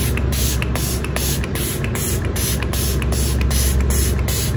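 Shades by Shan setting spray pump bottle misting the face: a rapid series of short hissing sprays.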